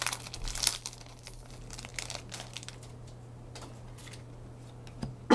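Hockey card pack wrapper crinkling and tearing as it is opened by hand, dense crackles for about three seconds, then quieter handling of the cards. A brief louder sound near the end.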